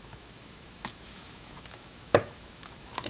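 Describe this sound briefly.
Plastic shrink wrap being torn and peeled off a sealed cardboard trading-card box.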